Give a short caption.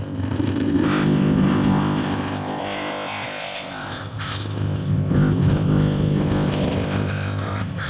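Motocross bikes' engines revving as riders accelerate through the corners, the pitch rising and falling with throttle and gear changes.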